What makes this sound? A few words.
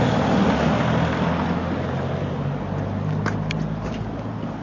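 vehicle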